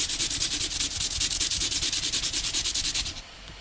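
Pencil point rubbed back and forth on the coarse sandpaper of a sharpening pad, a quick, even run of dry scraping strokes as the lead is sanded to a long tapered point. The scraping stops about three and a half seconds in while the pencil is twisted.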